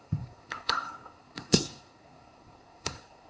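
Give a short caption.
Steel balls and magnetic rods snapping together in short, sharp metallic clicks.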